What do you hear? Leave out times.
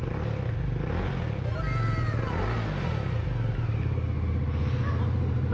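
A Voge motorcycle engine idling steadily at a constant speed.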